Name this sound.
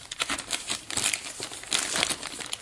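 packaging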